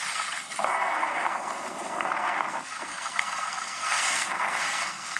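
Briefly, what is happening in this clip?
Audio of a skiing video played back through a phone's small speaker.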